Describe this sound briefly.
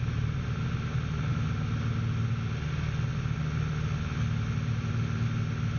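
A light aircraft's piston engine and propeller droning steadily inside the cockpit in flight.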